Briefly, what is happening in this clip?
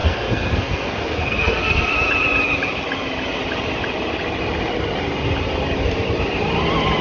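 Electric motor and gears of a CEN Racing F450 RC scale pickup truck towing a boat trailer: a thin whine that rises and falls in pitch as it speeds up and slows down.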